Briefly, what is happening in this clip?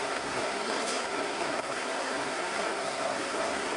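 Laser etching machine running steadily as it marks a logo into a metal exhaust heat shield: an even whirring hiss with several steady tones.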